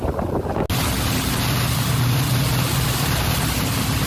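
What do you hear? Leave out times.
A ferry's engine runs with a steady low drone under loud wind and water noise.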